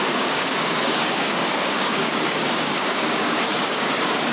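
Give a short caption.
Loud, steady machinery noise of a PET bottle bale-breaking, label-removing and sorting line running: an even rushing din with a faint hum underneath.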